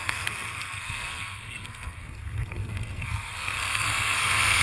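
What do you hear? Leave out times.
Wind rushing over a helmet-mounted GoPro HD camera during a descent under an open parachute canopy: a steady rushing noise with a low rumble.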